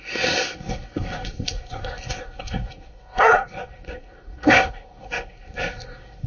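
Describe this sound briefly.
A dog barking indoors.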